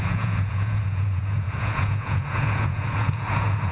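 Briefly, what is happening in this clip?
Car engine and road noise heard from inside the cabin at track speed: a steady low drone with only small changes in the engine note.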